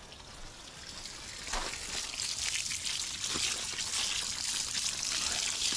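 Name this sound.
water tap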